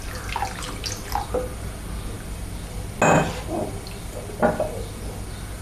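Water poured from a glass jug into thick dal in a kadai and stirred in with a spatula: faint liquid sloshing and stirring, with one sharp knock a little after three seconds in and a couple of lighter ones later.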